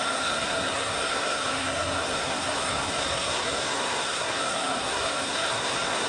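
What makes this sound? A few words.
gas torch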